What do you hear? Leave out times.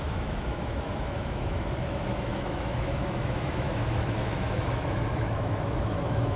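Steady low rumble of outdoor city noise.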